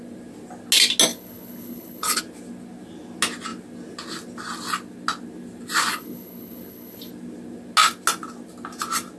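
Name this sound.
measuring spoon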